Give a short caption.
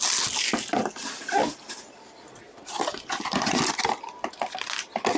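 Hands opening a box of trading cards and a foil card pack: plastic and foil wrapping crinkling and tearing in bursts.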